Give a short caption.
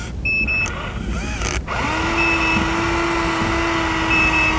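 Electric motors of a Huina 1593 RC excavator whining as the boom and arm move.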